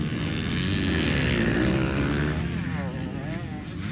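Several motocross dirt bikes riding past, their engines revving up and down in quick rising and falling pitch. The bikes are loudest about one and a half seconds in.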